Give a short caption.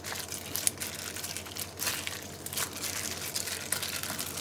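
A hand in a disposable plastic glove kneading marinated sliced meat and vegetables in a stainless steel bowl: continuous wet squishing and crinkling of the glove, with many small clicks and a few low knocks.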